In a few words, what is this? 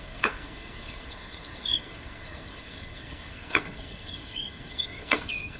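chopping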